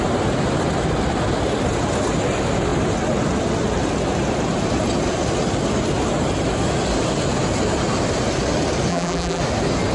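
Steady background noise of a large, crowded exhibition hall: an even wash of distant crowd murmur and hall ambience with no distinct voices or events.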